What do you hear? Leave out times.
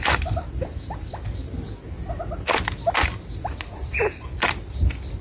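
Francolins pecking seed from a plastic bottle feeder on a wooden stump: irregular sharp taps and clicks, a few louder ones standing out, over a faint low rumble.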